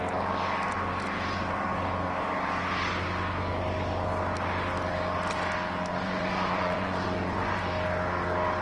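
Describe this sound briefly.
AT-10 airship's engines and propellers running steadily in flight.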